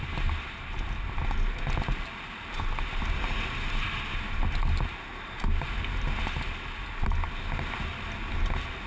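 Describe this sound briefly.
Wind buffeting the microphone and tyres rolling fast over a dirt and gravel trail, with frequent sharp rattles and knocks from a Giant Glory downhill mountain bike as it runs over bumps.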